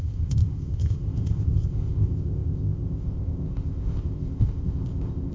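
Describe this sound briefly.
Low, steady road rumble of a car driving on city streets, heard from inside the cabin, with scattered short clicks and rattles.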